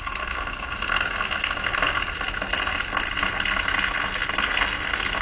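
Hot water pouring in a thin, steady stream from a glass electric kettle into a glass cup of ground ginger and turmeric. The sound is a faint, even trickle.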